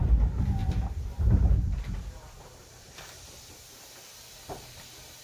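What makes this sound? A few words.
subway car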